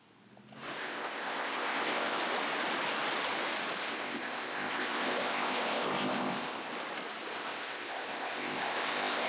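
Lake waves washing onto the shore: a loud, steady rushing that begins suddenly about half a second in and swells and eases.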